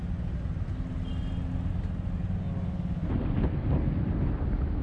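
A motorcycle's engine runs steadily while riding, with wind rushing over the microphone. About three seconds in the rushing noise gets rougher.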